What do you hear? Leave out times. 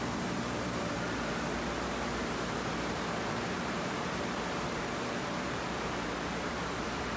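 Conveyor car wash tunnel in operation: a steady rush of water spraying over a car from the arches and rain bar, with an even machine hum underneath.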